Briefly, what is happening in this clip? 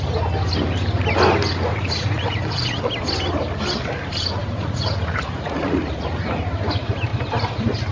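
A group of ducklings peeping in many short, high chirps.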